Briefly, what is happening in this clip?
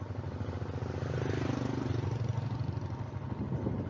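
Motorbike engine running steadily while riding along a lane.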